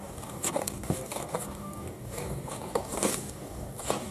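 Hands pressing and shaping soft modelling clay on a tabletop, heard as faint, scattered small clicks and crinkles.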